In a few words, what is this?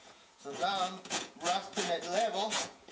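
hoof rasp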